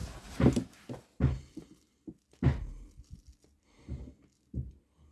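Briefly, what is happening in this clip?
Irregular knocks, clinks and rustling from hands working a bearing puller into a bearing in a Honda CB125 engine case.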